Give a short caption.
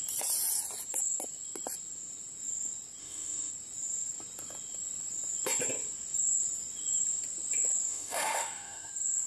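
Crickets chirping in a steady, high, pulsing rhythm. A few scattered clicks and knocks come from cookware and food being handled.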